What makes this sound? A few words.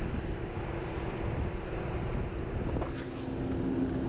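motorboat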